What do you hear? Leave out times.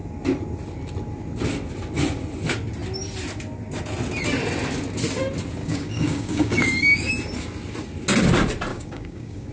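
Supermarket ambience.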